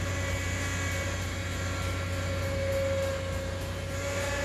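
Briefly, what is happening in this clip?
Hitachi ZX470LCH excavator running: a steady diesel engine drone with a whining hydraulic tone that swells and shifts as the boom and bucket are moved.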